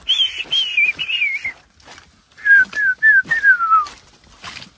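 A herder whistling to drive cattle: a run of four short, wavering whistled notes, then a lower run of four ending in a longer falling note.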